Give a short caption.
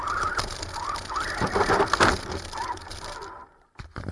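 Traxxas Slash RC truck's electric motor and drivetrain whining up and down in pitch as it speeds and slows over grass, with grass scraping under the chassis.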